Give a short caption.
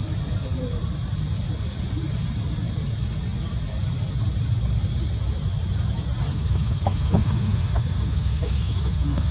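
Steady, unbroken high-pitched insect drone, with a low steady rumble underneath.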